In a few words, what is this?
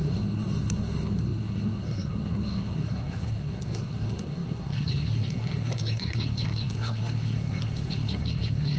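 boiling curry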